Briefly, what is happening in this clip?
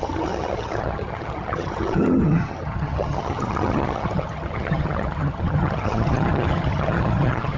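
Wind buffeting the microphone over lapping, wind-rippled river water.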